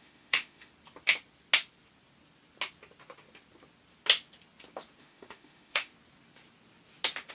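Plastic bottle of homemade slime being shaken and handled, giving about a dozen sharp clicks and knocks at irregular intervals, with a quick run of clicks near the end.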